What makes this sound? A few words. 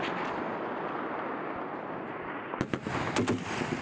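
machine gun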